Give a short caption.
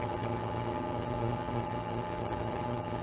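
Grizzly G0765 mini lathe running at low speed with a 5C collet chuck on the spindle: a steady motor and drive hum made of several fixed tones over a low rumble.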